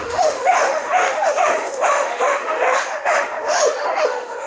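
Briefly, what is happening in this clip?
Dogs in a playing pack barking in quick, overlapping volleys. The barking comes in two long busy stretches.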